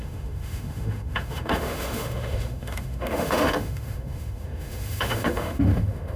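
A wrench being worked on the fitting nut of a turbocharger oil drain tube: a few short rasping, scraping strokes of metal on metal, with one sharp knock about five and a half seconds in, over a steady low hum.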